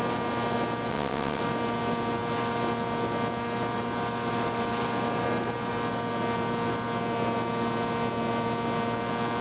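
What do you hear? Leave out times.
Motor and propeller of an FPV flying-wing model aircraft, heard from the camera on board: a steady whine over a rush of wind.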